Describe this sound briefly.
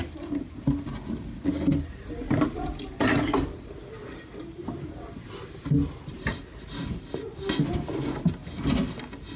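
Irregular rustling of fluffy paper hamster bedding being handled, with scattered light clicks and knocks and a couple of louder bursts.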